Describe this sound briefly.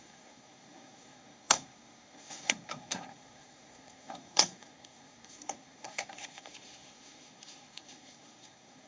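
Sharp clicks and taps from a sliding-blade paper trimmer cutting card stock, with the card being handled and set down on the table. They come singly or in small clusters, with quiet pauses between.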